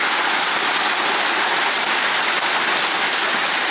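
Heavy rain pouring down as a loud, steady, even hiss.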